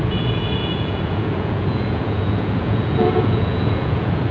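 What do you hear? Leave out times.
Steady street traffic noise.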